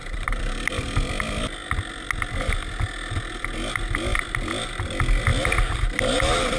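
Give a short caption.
A 2003 Kawasaki KDX 200's two-stroke single-cylinder engine revving up and down as the dirt bike is ridden.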